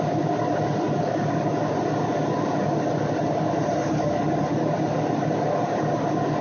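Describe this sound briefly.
Steady machine whir with a constant hum underneath, from kitchen equipment running without pause.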